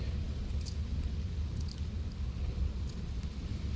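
Steady low rumble of wind buffeting the microphone, with a few faint light clicks.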